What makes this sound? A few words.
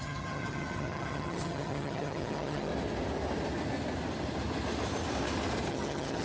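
freight train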